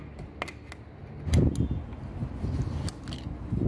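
Scattered metal clicks and knocks from a screwdriver and hands working on the open aluminium housing of a Ford F-150 electric power steering rack. The loudest knocks come about one and a half seconds in and again near the end.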